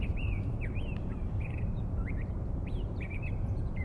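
Small birds chirping over and over, short calls that rise and fall in pitch, over a steady low rumble of outdoor noise.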